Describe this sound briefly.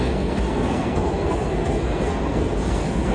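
R46 New York subway train in an underground station.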